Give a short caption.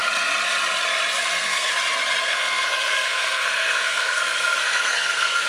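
Hunslet Austerity 0-6-0ST saddle-tank steam locomotive rolling slowly past, its wheels and motion rattling, with a steady metallic squeal of several high tones that shift slowly in pitch.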